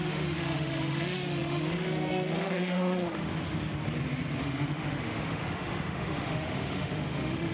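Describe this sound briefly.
Off-road race buggy engine revving hard, its pitch climbing and dropping again and again as it accelerates and lifts off around the track.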